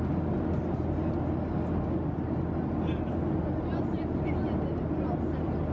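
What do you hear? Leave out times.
Steady low roar of airliner cabin noise inside a Boeing 737-700, the engines and airflow heard as an even rumble with a constant hum underneath and no change in level.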